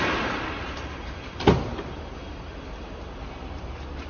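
A single solid car-door thunk about one and a half seconds in, over the steady low hum of a parking garage.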